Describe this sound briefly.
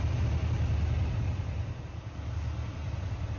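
Several Yamaha side-by-side UTV engines running together at idle, a steady deep drone, as the group starts up to move off.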